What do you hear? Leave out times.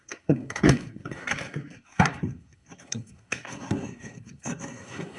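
Handling noise of an Oster blender motor being lifted out of its plastic base and set on a wooden workbench.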